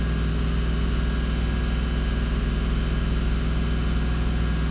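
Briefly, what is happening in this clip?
Subaru Outback's flat-six engine idling steadily while warming up to open the thermostat and bleed the freshly refilled cooling system.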